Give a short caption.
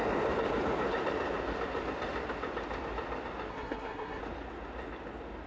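R32 subway train rolling away on the rails.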